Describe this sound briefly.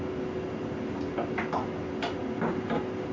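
Class 425 electric multiple unit standing at a platform, its equipment giving a steady electrical hum with two fixed tones.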